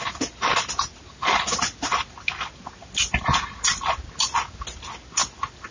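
Doritos tortilla chips with cheese dip being chewed: a run of quiet, irregular crisp crunches with short pauses between them.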